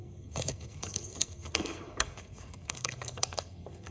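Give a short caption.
Thin foil wrapper of a Zaini chocolate egg crinkling and tearing as it is peeled off by hand, with paper rustling and many small crackles.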